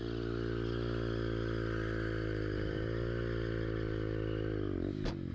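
Honda Grom's single-cylinder engine running steadily at low revs. Near the end the pitch drops with a sharp click, and then it starts to rise.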